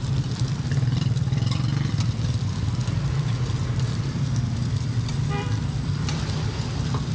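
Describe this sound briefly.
Steady rumble of street traffic.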